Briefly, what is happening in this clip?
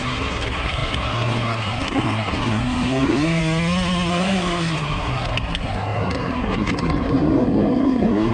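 Yamaha YZ125 two-stroke single-cylinder motocross engine, ridden hard.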